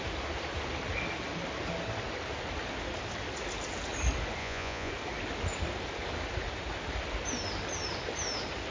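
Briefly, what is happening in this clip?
Shallow river running over pebbles: a steady rushing.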